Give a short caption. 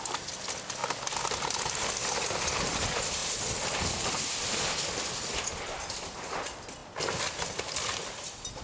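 Building being torn down by an excavator: a dense crackle of timber cracking and splintering and debris crashing down.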